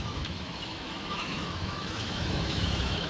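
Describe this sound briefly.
A vehicle riding along an unpaved dirt road: steady engine and road rumble, uneven with the bumps, with street traffic around it.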